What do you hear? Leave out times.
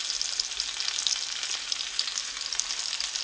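Grouper fillet frying in butter and oil in a stainless steel skillet: a steady sizzle with small crackles and pops.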